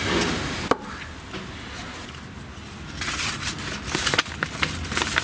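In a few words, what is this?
knife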